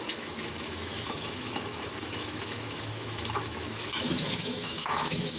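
Soaked chana dal scraped from a glass bowl with a metal spoon into a pressure cooker pan of fried masala, with light clinks. About three and a half seconds in, the dal and its liquid are tipped into the hot pan, a louder splashing pour.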